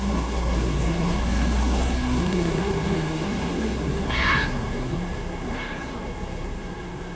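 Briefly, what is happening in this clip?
Kitten mewing: a few short, high mews.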